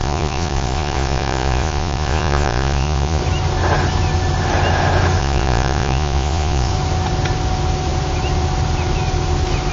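Outdoor ambience: a steady low rumble and a thin, even hum, with many short, faint chirps scattered throughout.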